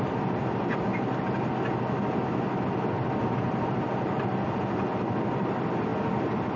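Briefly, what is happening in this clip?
Inside a semi-truck's cab while driving: a steady drone of engine and road noise, with a faint whine that drifts slowly in pitch and scattered light rattles.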